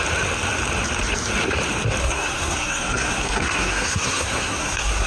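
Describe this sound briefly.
Food cooking in a pan over a Solo Stove wood-burning camp stove: a steady hiss with scattered sharp crackles and pops.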